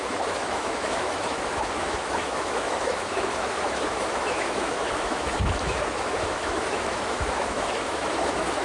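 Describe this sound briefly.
Forest stream with water running steadily in an even, continuous rush.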